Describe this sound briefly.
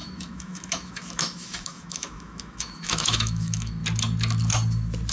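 Irregular light clicks and taps of the metal latch needles and a hand-held transfer tool on a domestic flatbed knitting machine, as stitches are moved from needle to needle to form lace eyelets.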